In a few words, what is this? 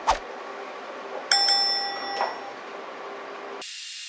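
ding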